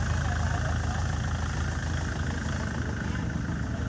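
Kubota tractor's diesel engine idling steadily.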